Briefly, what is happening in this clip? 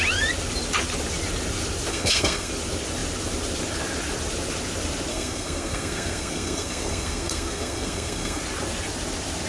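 Carving knife paring small cuts in a basswood block: scattered short slicing and scraping clicks.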